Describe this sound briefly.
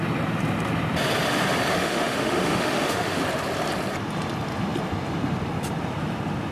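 Galápagos marine iguana sneezing out salt through its nostrils.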